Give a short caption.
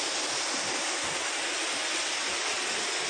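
Waterfall pouring down a steep rock face: a steady, unbroken rush of falling water.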